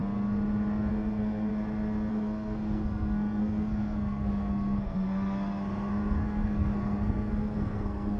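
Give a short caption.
Snowmobile engine running at a steady pitch.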